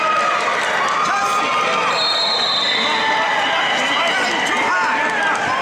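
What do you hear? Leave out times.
Arena crowd shouting during a wrestling match: many overlapping voices yelling at once, loud and steady.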